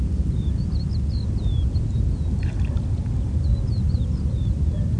Praia do Barril, Portugal - Praia do Barril beach
Praia do Barril is a long beach island. This recording was made on the side facing land, there are no waves and as a result it's quieter than the other side. You can hear birds and small fish splashing in the water near the shore. As it is also close to Faro airport you can hear an airplane at the beginning and end of the recording.
Recorder - Zoom H4N. Microphones - pair of Uši Pro by LOM